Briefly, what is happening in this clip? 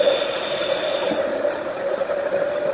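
Scuba diver breathing through a regulator underwater: hissing inhalations alternating with longer bubbling exhalations, over a steady hum.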